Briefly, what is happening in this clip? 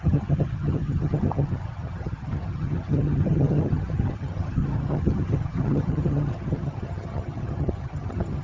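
Wind buffeting the microphone, a low uneven rumble that swells and fades in gusts.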